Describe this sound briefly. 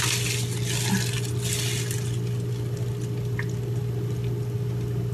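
Crackly plastic crinkling with scattered clicks and squishes as thick lip gloss base is scooped out of clear plastic packaging with gloved hands.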